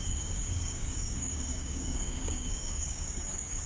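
Crickets chirping in a steady, high continuous trill, over a low background rumble.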